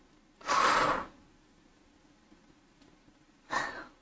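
A woman sighs once, a breathy exhale about a second in, followed by a short breath near the end; otherwise near silence.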